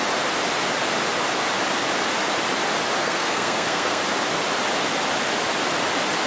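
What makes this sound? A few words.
noise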